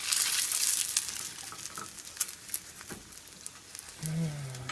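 Vegan burger patties and a green onion pancake sizzling in hot oil, the hiss loudest in the first couple of seconds, with short taps and scrapes of a wooden spatula against the stainless steel pan. A man's voice starts near the end.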